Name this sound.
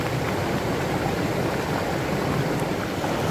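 stream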